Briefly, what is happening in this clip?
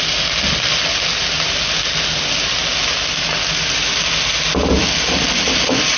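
Broccoli and bell peppers sizzling in hot oil in a frying pan as they are pushed in from a plate with a spatula.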